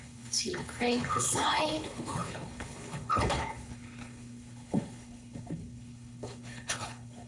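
Wooden phonograph cabinet and its tone arm being handled: a few light knocks and thumps, about three, four and a half and five and a half seconds in, over a steady low hum. Faint talk is heard between a half and two seconds in.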